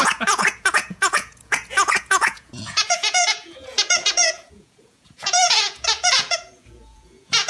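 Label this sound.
squeaky toy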